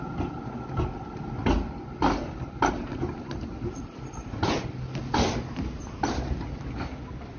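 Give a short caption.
Melbourne B2-class tram pulling away and running off over the tracks, with a steady rumble.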